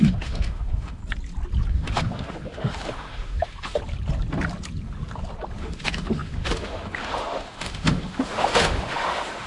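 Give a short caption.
Water slapping and lapping irregularly against the hull of a small outrigger boat riding at anchor, over a low wind rumble on the microphone.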